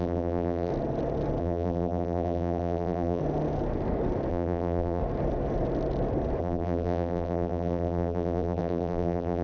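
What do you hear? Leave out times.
Engine of the vehicle carrying the camera, running steadily while driving on a paved road, with a thick layer of tyre and wind noise.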